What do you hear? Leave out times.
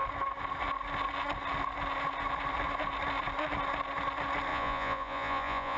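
Miss Geico RC racing catamaran's motor running at speed, heard from on board, with a steady high-pitched whine over rushing water and spray.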